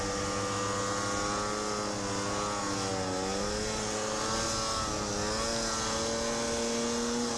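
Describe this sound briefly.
Snowmobile engine running hard at high, fairly steady revs while climbing through snow.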